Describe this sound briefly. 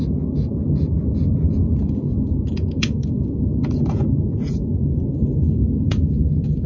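Stabilo Boss pastel highlighter's felt chisel tip scratching across notebook paper in short strokes and zigzags, with a couple of sharp ticks, over a steady low rumble.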